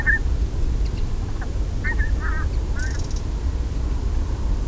pink-footed geese ... parabolic ... birds flying north-west ... whiffle turn right ... lose height rapidly ... immediately return to level flight ... continue overhead and heading north-west ... wing beats can be heard ... bird calls from ... wren ... pied wagtail ... crow ... dunnock ... chaffinch ... blackbird ... pheasant ... yellowhammer ...